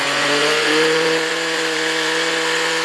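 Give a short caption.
Small engine of a portable fire pump running at high revs under load, pumping water into the hose lines.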